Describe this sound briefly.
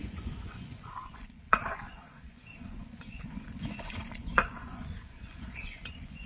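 Steel ladle stirring milk in an aluminium pan, with faint scraping clicks and two sharp knocks of the ladle against the pan.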